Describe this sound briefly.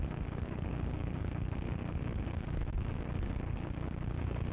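Steady low rush of wind on the microphone of a camera carried by a downhill skier, mixed with skis sliding over snow.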